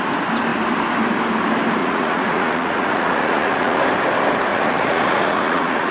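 Steady rushing of fast-flowing river water around a drift boat.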